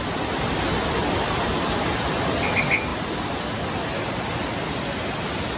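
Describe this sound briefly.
Waterfall pouring onto rock: a steady, even rush of falling water.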